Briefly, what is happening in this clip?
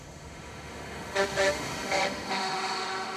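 Truck horn over passing highway traffic noise: three short toots.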